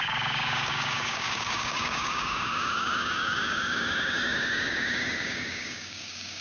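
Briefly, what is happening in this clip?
Vegetables sizzling as they fry in a stainless steel frying pan, with a wooden spatula stirring and knocking against the pan in scattered clicks and a quick run of them.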